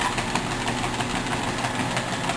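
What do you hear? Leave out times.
Electric treadmill running with its motor humming steadily and the belt turning, over quick light taps of a small dog's paws on the moving belt.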